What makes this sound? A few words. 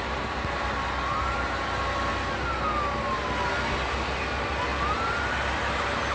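siren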